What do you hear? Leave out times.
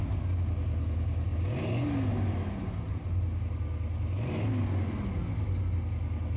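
454 cubic-inch V8 idling steadily.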